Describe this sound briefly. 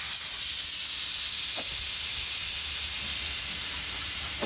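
Refrigerant gas hissing out under pressure through the gauge valve and charging-hose fitting of a milk chiller's refrigeration unit.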